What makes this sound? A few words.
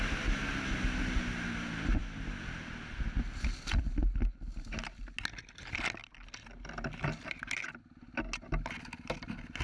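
dirt bike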